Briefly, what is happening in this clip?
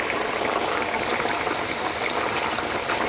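Small semolina puris deep-frying in hot oil in a kadhai: a steady sizzle of vigorously bubbling oil with fine crackles.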